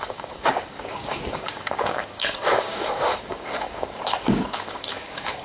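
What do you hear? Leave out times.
Close-up eating sounds: a person chewing and biting into chicken adobo in coconut sauce with rice, with irregular wet mouth clicks and smacks.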